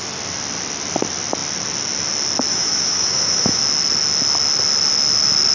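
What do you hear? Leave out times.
A steady, high-pitched drone of insects calling in the trees, slowly growing louder.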